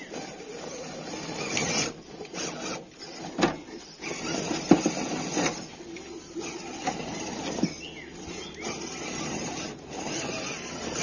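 RC rock crawler truck driving over rocks and dirt: its electric motor and gears whine in uneven bursts while the tyres scrabble and click over stones and leaves, louder about two seconds in and again near the end.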